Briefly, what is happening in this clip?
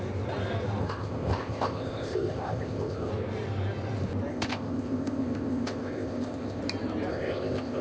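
Background chatter of a crowd in a kitchen over a steady low hum, with a few clinks.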